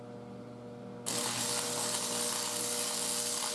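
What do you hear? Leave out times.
Steady electrical hum with a few light clicks.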